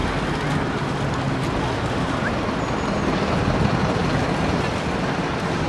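Steady, distant city traffic noise.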